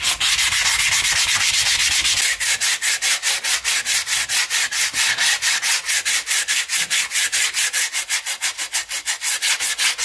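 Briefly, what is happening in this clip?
Sandpaper rubbed by hand over corroded old sword parts.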